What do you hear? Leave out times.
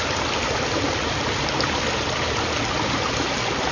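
Small rocky stream flowing over stones and a low ledge in a little cascade: a steady rush of running water.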